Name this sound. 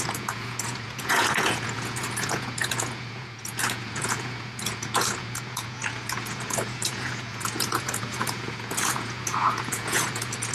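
plastic bag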